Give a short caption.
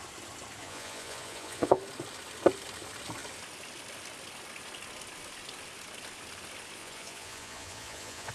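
Glass jars being packed with fish pieces by hand over a steady stream-like water background.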